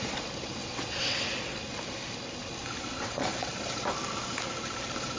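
Cardboard Lego set box being handled against a stack of other boxes: a sharp knock about three and a half seconds in and a lighter one soon after, over quiet room tone.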